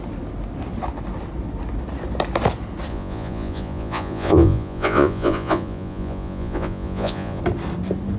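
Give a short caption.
A small cardboard knife box being handled and opened. First come scattered taps and sharp knocks.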